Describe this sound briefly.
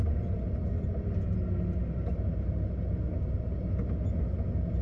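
Caterpillar 623K elevating scraper running and working, its engine and drivetrain droning steadily close to the machine, with scattered metallic clicks and rattles from the scraper's workings.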